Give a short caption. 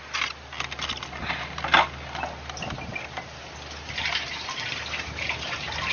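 Gasoline draining from a fuel pump module's plastic reservoir bucket, pouring and trickling back into the fuel tank as the module is lifted out.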